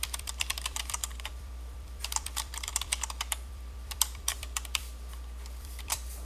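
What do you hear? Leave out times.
Computer keyboard typing in quick runs of keystrokes with short pauses between them. A steady low hum sits underneath.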